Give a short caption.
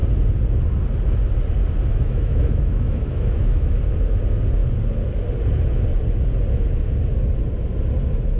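Car driving: a steady low rumble of road and engine noise with no distinct events.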